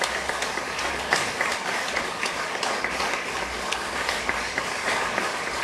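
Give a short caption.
Audience applauding: a brief hush.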